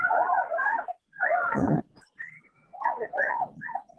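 Dog whining and yipping in three short stretches, heard through a video call's audio, most likely from a participant's microphone left on.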